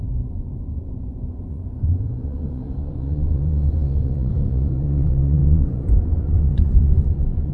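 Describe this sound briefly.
Road noise inside a moving car's cabin on a wet road: a steady low rumble of engine and tyres with a hiss of tyres on wet pavement.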